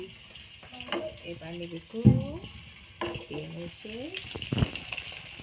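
Food frying in hot oil in a wok: a steady sizzle, with sharp knocks of a utensil against the pan about once a second.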